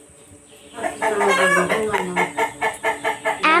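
Chickens clucking in a quick run of short calls, starting about a second in after a near-quiet moment.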